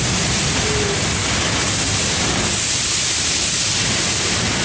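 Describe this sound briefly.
Class 444 electric multiple unit running along the platform, a steady rushing rumble of its traction equipment and wheels on the rails.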